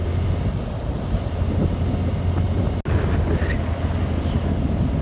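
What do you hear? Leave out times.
Motorcycle riding at highway speed: a steady engine hum under heavy wind rumble on the microphone.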